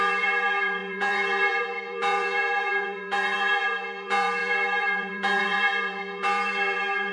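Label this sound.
church bell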